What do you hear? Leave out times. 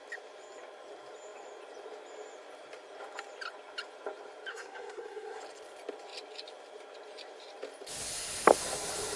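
Dyson Airwrap with the smoothing brush attachment blowing air.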